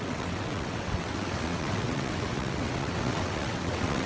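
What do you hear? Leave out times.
Atlantic surf breaking and washing over rocks and a stone pier wall.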